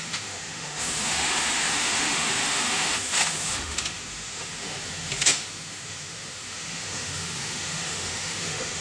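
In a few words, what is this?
sewing machine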